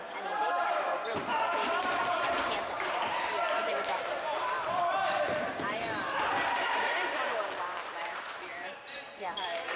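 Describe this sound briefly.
Dodgeballs hitting the hardwood gym floor and players, several sharp hits scattered through.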